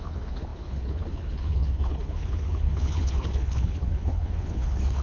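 Wind buffeting the microphone: a steady low rumble that grows slightly louder, with a few faint brief crackles about halfway through.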